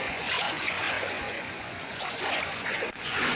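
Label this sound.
water splashing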